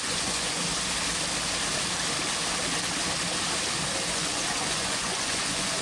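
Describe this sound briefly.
A small waterfall and a shallow stream cascade splashing over rocks.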